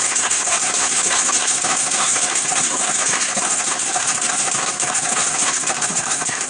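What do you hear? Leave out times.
Vintage stationary engines running steadily, with a rapid, even mechanical chatter of strokes.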